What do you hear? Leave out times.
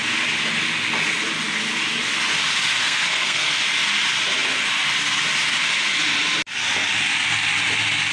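Cauliflower and potato pieces sizzling in oil in a frying pan while being stirred with a spatula, with a few short knocks and scrapes of the spatula against the pan.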